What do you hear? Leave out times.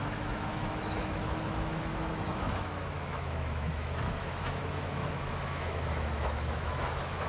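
Caterpillar D7G bulldozer's six-cylinder diesel engine running hard at work. Its pitch dips and recovers a few times.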